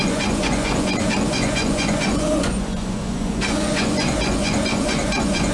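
Epson inkjet printer printing a page: quick, evenly repeated clicks as the print head shuttles, over a steady motor hum. About three seconds in it pauses for roughly a second, then carries on.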